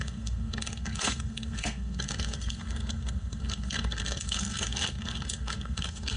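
Crinkly plastic and foil packaging of a blind-bag mini figure being handled and unwrapped by hand, a run of small crackles with two sharper clicks about a second and a half and one and a half seconds in.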